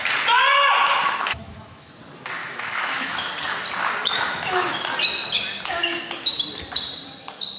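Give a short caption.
A table tennis ball clicking back and forth off bats and the table in rallies, in a large sports hall, with voices in the background.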